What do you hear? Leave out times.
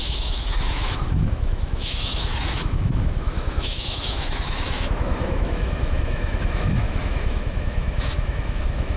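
Aerosol spray paint can hissing in bursts.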